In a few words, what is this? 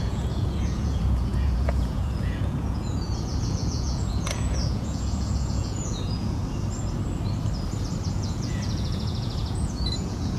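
camera shutter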